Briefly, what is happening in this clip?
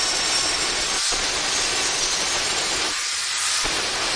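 Electric angle grinder with an abrasive disc grinding the welded joints of a steel frame: a loud, steady grinding hiss that eases briefly a few times as the disc shifts on the metal.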